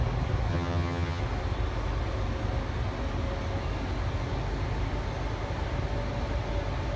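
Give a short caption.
Inside a Tangara electric train at the doorway.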